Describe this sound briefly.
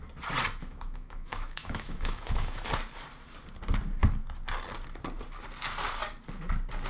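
Wrappers of Upper Deck hockey card packs crinkling and being torn open, and packs and cards being handled, in irregular rustling bursts.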